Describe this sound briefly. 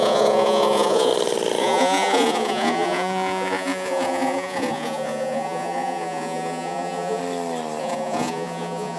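Radio-controlled model airplane's engine droning as it flies overhead, its pitch rising and falling with throttle and passes.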